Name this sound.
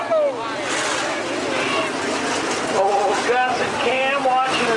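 race car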